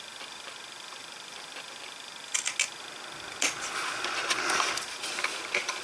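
Small craft scissors snipping a sliver off a cardstock box's tuck-in flap: quiet at first, then a few sharp clicks from about two and a half seconds in, with the card rustling as the box is turned in the hands.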